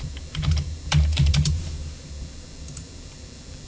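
Computer keyboard typing: a quick run of keystroke clicks over the first couple of seconds, then a few fainter clicks about three seconds in.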